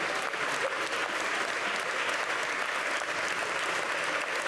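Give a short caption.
Audience applause, a dense and even clapping that keeps up at a steady level the whole time.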